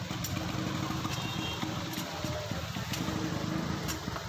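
A vehicle engine idling steadily amid street traffic.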